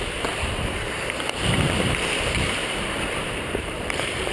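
Hockey skate blades scraping and gliding on ice, with wind rushing over a player-worn camera's microphone and a few sharp clicks on the ice.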